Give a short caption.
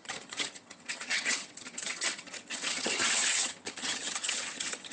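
Wrapping paper being torn and crumpled off a present.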